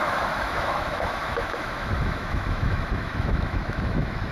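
Wind buffeting the microphone in a steady rumble, with one sharp tap of a spatula on the metal frying pan about one and a half seconds in.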